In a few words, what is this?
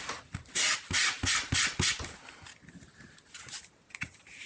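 leather rubbing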